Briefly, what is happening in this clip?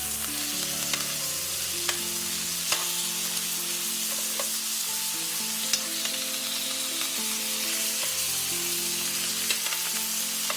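Butterflied chicken breasts sizzling in butter and oil with garlic and thyme in a frying pan, while a metal spoon bastes them and clicks against the pan now and then.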